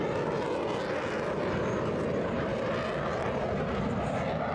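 Blue Angels F/A-18 Super Hornet jets passing overhead, their engines making a steady, loud jet noise with no breaks.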